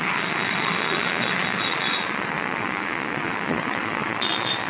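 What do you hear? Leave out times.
Steady road traffic: cars and motorbikes passing on a busy road.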